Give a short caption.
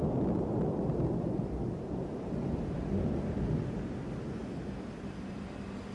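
Thunder rumbling.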